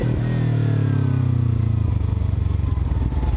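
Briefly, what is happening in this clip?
Kawasaki motorcycle engine running under a helmet camera at low speed, its pitch rising and falling several times as the rider works the throttle and gears.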